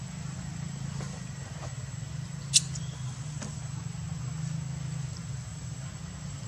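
A steady low rumble, like a motor or wind on the microphone, with a faint high steady whine above it and one sharp click about two and a half seconds in.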